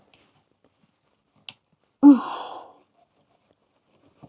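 A woman's sigh, voiced at first with a falling pitch and trailing off into breath, about two seconds in; a faint click comes just before it and another near the end.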